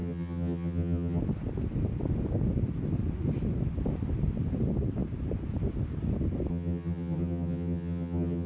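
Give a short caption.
Steady, loud low rumble of air buffeting the microphone.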